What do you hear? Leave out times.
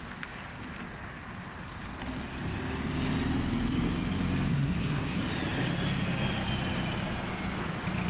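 City buses, liquefied-natural-gas Volgabus-4298.G4s among them, driving past with engines running.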